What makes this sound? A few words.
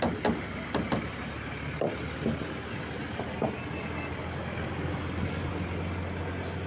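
hand tool taps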